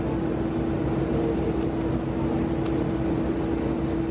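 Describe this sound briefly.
Steady drone of aircraft noise on an airport apron: a constant hum held on one tone over a low rumble, not rising or falling.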